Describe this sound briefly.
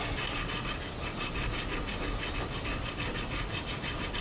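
Hand file rasping back and forth in quick, even strokes on a 1911 pistol sight, relieving it so it fits snugly in the slide's dovetail.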